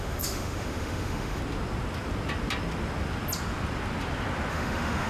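Outdoor wind rumbling on the camera microphone, with two short, high chirps that fall in pitch, about three seconds apart, and a few faint clicks.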